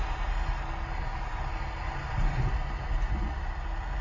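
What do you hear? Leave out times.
Road and engine noise inside a moving car: a steady low rumble with tyre hiss.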